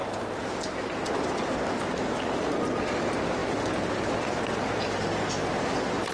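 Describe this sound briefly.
Tennis rally on a hard court.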